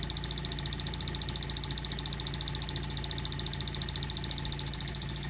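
Homemade reed-switch pulse motor running: rapid, even ticking over a steady hum as the coil pulses the six-magnet rotor spinning on its VHS head bearing. The motor is slowly losing speed as its supply capacitor runs down.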